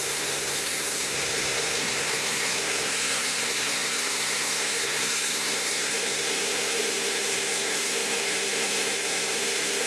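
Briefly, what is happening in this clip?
Large log band saw running as it cuts through a big mahogany log: a steady machine hum and whine under the hiss of the blade in the wood.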